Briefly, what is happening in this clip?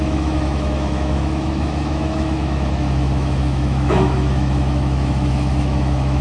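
Cat 305E2 mini excavator's diesel engine running steadily while the boom and bucket are worked.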